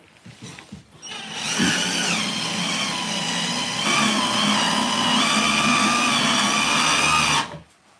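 Cordless drill driving a fastener into a bed frame: its motor whines steadily for about six seconds, starting over half a second in and stopping shortly before the end, with the pitch shifting a couple of times as it runs.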